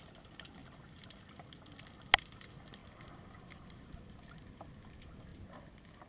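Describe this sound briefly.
Underwater ambience heard through a camera housing.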